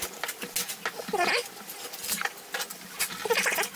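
Clicks and knocks of an electric drill's metal gearbox housing and plastic body being handled and pressed together, with one sharp click just under a second in and a short wavering squeak about one and a half seconds in.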